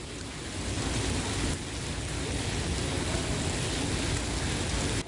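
Heavy rain falling on a flooded street: a steady, even hiss of rain with a deep rumble underneath. It breaks off briefly near the end.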